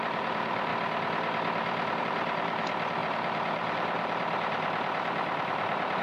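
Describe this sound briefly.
Farm tractor's diesel engine running steadily close by, working a front loader with round bales.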